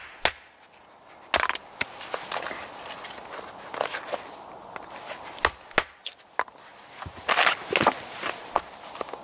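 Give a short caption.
A bushcraft knife being batoned through small splits of wood on a chopping block: a wooden baton knocks sharply on the knife's spine, in single strikes and a quick run of about five, with rustling of wood being handled between strikes.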